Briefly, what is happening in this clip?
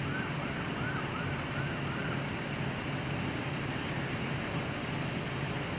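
Steady engine hum with a faint emergency-vehicle siren in yelp mode.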